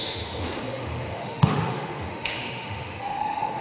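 Basketball bouncing on a gym court: a few sharp, irregularly spaced thuds, the loudest about one and a half seconds in, each echoing in the large hall.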